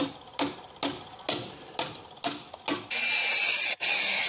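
Hammer striking a thin steel stake into the ground, seven blows about two a second, each with a short ring. Then a cordless drill runs steadily, driving a screw into the timber formwork board, with a brief pause near 4 s.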